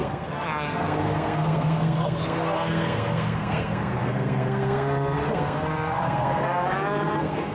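Several rallycross cars' engines racing round the circuit, their pitch rising and falling repeatedly as they rev, shift and lift off.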